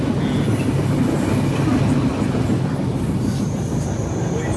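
Passenger train running at speed, heard from inside the carriage: a loud, steady rumble of wheels on the rails and the coach rattling. A thin, high steady whine joins about three seconds in.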